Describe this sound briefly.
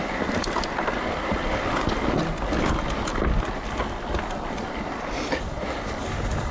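Electric mountain bike being ridden over rough ground: steady tyre and wind noise with a few sharp knocks and rattles from the bike.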